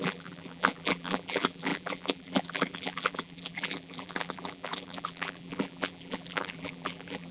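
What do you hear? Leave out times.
Close-up mouth sounds of chewing soft, sticky nama habutae rice cake topped with walnut pieces: a dense, steady run of short clicks and smacks.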